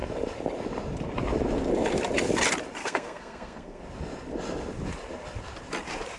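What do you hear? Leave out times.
Off-road motorcycle riding over rough ground heard from an on-board camera: wind rumble on the microphone and the bike's running mixed with knocks and clatter.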